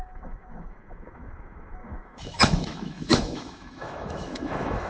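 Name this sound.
shotgun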